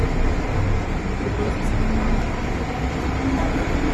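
Steady rumble inside a moving MTR Island Line M-Train car, heaviest in the bass, with a faint motor whine that rises slightly near the end.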